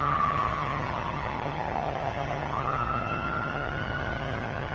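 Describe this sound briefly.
A siren wailing slowly over a low steady rumble.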